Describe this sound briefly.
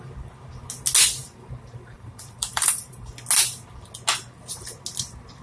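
Boiled lobster tail shell cracking as it is broken apart by hand: four sharp cracks with smaller clicks and crackles between.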